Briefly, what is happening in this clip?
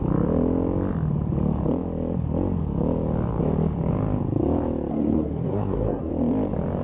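Dirt bike engine running under constant throttle changes, its pitch rising and falling again and again as it rides a tight trail, heard from the rider's helmet. A few sharp knocks cut through.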